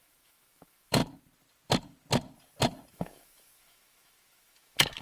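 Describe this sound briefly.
Paintball marker firing a dozen or so sharp shots in short irregular groups.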